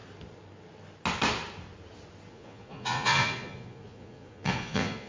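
Kitchenware being handled on a stainless-steel counter. Two knocks come about a second in, then a ringing metallic clatter around two and a half seconds in, then two more knocks near the end.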